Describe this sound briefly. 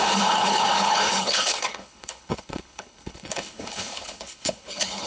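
Electric potter's wheel motor humming steadily.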